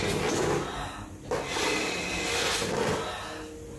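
A person inflating a latex balloon by mouth: long breaths blown into the balloon, with a sharp, louder gust of breath about half a second in and again at about three seconds.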